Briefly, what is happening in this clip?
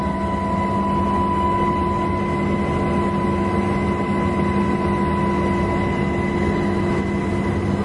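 Steady engine noise of the aircraft carrying the camera: a constant drone with a fixed whine and several held tones, unchanging throughout.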